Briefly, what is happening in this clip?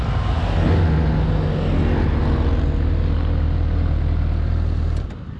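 Suzuki GSX-S750's four-cylinder engine running under way, its revs rising and falling repeatedly through the bends, over wind and road noise.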